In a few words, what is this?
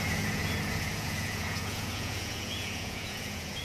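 outdoor ambience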